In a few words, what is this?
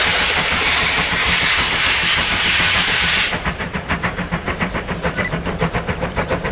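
steam locomotive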